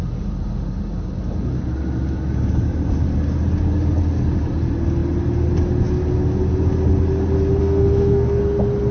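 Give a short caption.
Car driving on a town road, heard from inside the cabin: steady engine and tyre rumble.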